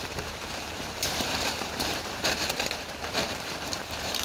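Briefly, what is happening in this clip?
Salal sprigs being picked by hand: stems snapping and leaves rustling, with irregular sharp snaps over a steady background hiss.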